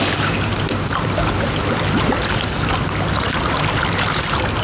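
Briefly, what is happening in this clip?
Kayak paddle dipping and splashing in river water as a sea kayak is paddled slowly, with water sloshing around the hull and a few sharp knocks.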